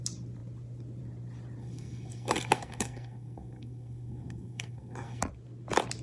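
Handling noise on a phone's microphone: a few short clicks and rustles, in two clusters around the middle and near the end, over a steady low hum.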